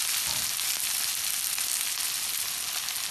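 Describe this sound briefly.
Potatoes and green beans sizzling as they fry in oil in a pan, with a silicone spatula scraping and stirring them now and then.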